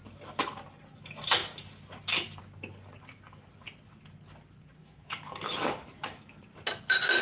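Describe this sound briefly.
Close-up eating sounds: a person biting and chewing soft, broth-soaked fish cake from a bamboo skewer, with scattered wet mouth clicks.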